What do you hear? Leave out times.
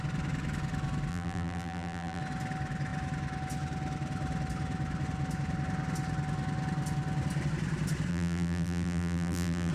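Diesel engine of a CC 201 diesel-electric locomotive running under load as it hauls a passenger train out of the station.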